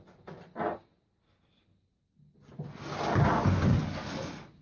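Samsung CE73J combination microwave being slid and turned round on a worktop: a scraping rumble of about two seconds with a couple of low thumps in the middle. Before it, in the first second, come a few light knocks from work at its back panel.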